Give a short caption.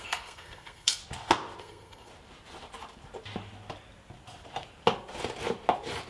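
Bicycle parts and tools being handled: irregular clicks, taps and clinks.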